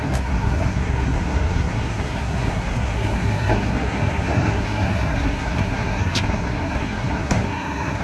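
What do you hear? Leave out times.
Diesel engine of a Mack MRU front-loader garbage truck running as the truck drives closer, a steady low rumble that slowly grows louder.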